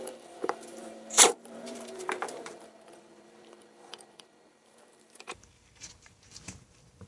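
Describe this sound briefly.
Light clicks and clinks of metal hand tools and engine parts being handled.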